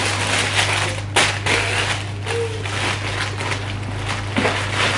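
Tissue paper rustling and crinkling as it is pulled back from around a handbag, with a few sharper crackles.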